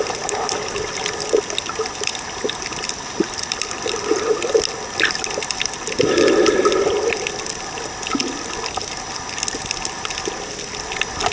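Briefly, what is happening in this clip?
Muffled water noise picked up by a camera held underwater while snorkeling over a reef.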